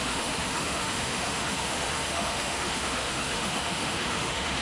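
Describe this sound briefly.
Band sawmill running, its blade cutting lengthwise through a teak log with a loud, steady mechanical noise.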